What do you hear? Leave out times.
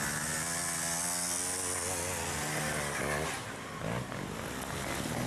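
Off-road dirt bike engines revving hard and easing off over and over, the pitch rising and falling with the throttle, as several bikes come through in turn.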